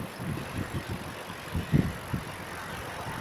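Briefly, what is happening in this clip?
Wind buffeting a handheld smartphone microphone on a moving bicycle, in irregular low thumps.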